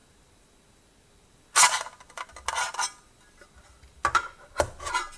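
A Nexstar CX USB 3.0 hard drive enclosure being taken apart by hand: the case and the laptop hard drive with its interface board scrape, rub and click as the drive is slid out and handled. The sounds come in several short bursts, starting about one and a half seconds in.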